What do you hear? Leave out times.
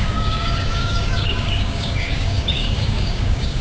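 Small birds chirping, many short quick calls with a few short whistled notes, over a steady low background rumble.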